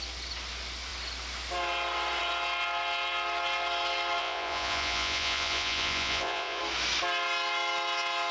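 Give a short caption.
Diesel locomotive's multi-chime air horn sounding the long, long, short, long grade-crossing signal.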